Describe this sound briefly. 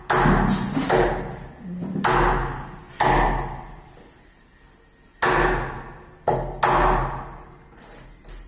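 A claw hammer strikes a wood chisel, cutting into a wooden door frame.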